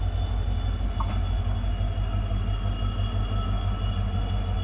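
WDP4D diesel-electric locomotive approaching with its train, its EMD 16-cylinder two-stroke diesel engine making a loud, steady low rumble.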